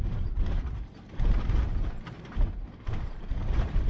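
A four-wheel drive's cabin on a corrugated dirt track: heavy low rumble coming in surges, with rattles and knocks as the vehicle shakes over the corrugations.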